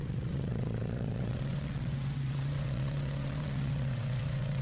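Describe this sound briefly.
Utility ATV engine revving up and down under light throttle while the quad is worked through deep mud, stuck in a rut.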